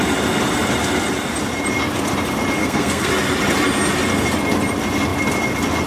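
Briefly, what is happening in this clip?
Metal lathe running with a large metal disc spinning in the chuck while a single-point tool cuts its bore and face: a loud, steady machine noise with a thin, steady high-pitched tone from the cut.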